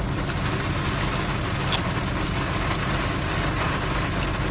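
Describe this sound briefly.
Hands handling a phone screen protector and its paper packaging, crinkling and scraping in spells, over a steady low rumble.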